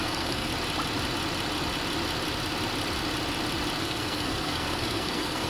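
A 3.6-litre Pentastar V6 idling steadily, heard from the open engine bay while its cooling system is bled of air after a water pump and thermostat replacement.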